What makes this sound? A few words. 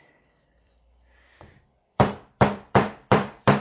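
mallet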